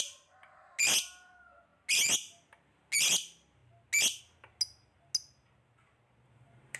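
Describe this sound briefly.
Lovebird calling.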